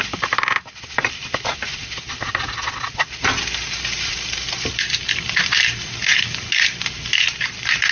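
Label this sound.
frying pan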